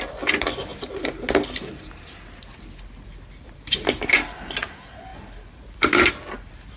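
Handling noises of small parts on a tabletop: short clicks and rattles of wires and a plastic battery holder, a few around a second in and a cluster about four seconds in. The loudest is a metallic clatter about six seconds in, as the Altoids tin's lid is handled.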